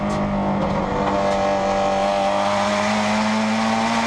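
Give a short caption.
Turbocharged Subaru STi flat-four race engine heard from inside its stripped, caged cabin, pulling hard at speed on track.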